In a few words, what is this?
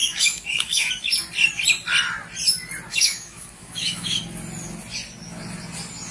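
bird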